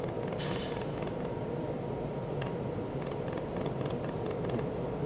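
300-watt pulsed laser welder firing short pulses as 420 stainless filler wire is fed into a die: sharp ticks that come irregularly and in quick runs, over the steady hum of the machine's cooling fan.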